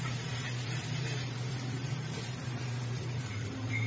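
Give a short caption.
Nasi goreng frying in a wok.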